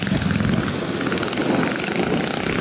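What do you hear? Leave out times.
Classic trials motorcycle engine running steadily as the bike climbs a grassy hillside section.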